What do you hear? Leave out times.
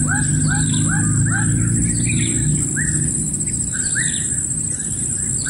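Outdoor natural ambience.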